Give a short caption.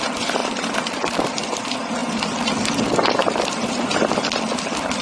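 Bicycle rolling along a rough tarmac path.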